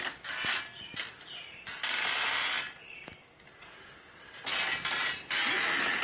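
Creaking and scuffing of footsteps on a wooden porch deck, with one sharp click about two and a half seconds in.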